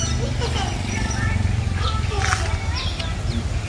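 Outdoor background of a steady low rumble, with faint distant voices and scattered short high chirps.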